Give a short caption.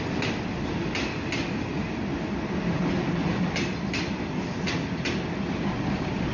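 State Railway of Thailand diesel railcar train pulling out of the platform.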